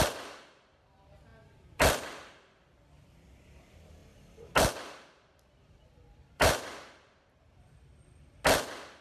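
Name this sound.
pistol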